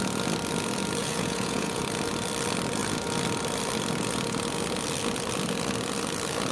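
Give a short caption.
Flexographic label printing press running: a steady mechanical whirring with a constant whine, the printed web feeding over its rollers.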